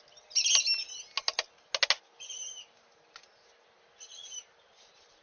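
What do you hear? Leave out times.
Hammer blows nailing split-bamboo slats onto a bamboo frame: sharp knocks in short groups.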